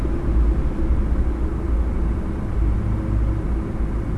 sounds below the street in an old drain tunnel. recorded during a sound workshop organized by the Museum Sztuki of Lodz